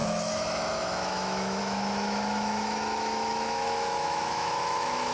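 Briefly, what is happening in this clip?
Ford 6.0 Power Stroke V8 turbodiesel making a dyno pull under load.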